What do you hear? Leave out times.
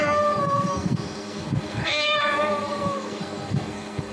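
White cockatoo imitating a cat's meow.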